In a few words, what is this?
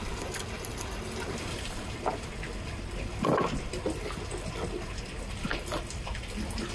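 knife chopping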